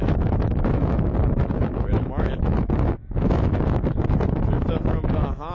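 Wind buffeting an outdoor microphone under a jumble of shouting voices, with one long wavering yell near the end.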